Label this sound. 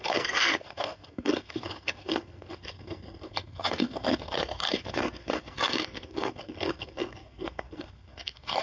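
cracker chewing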